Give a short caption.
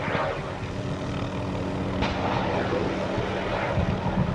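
Light helicopter (MD 500-type) flying low and close, its rotor and turbine running steadily.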